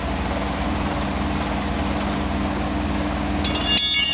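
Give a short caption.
Truck-tyre changer machine (Guernet Tyrebox) running with a steady hum while a truck tyre is worked on its rim.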